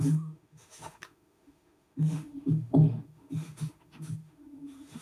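Felt-tip marker writing on a paper flip chart: short scratchy strokes with pauses between them.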